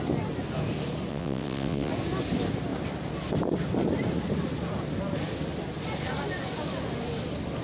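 Deck of a passenger ferry under way: steady wind on the microphone over the rush of water along the hull. People talk briefly just after the start and about three and a half seconds in.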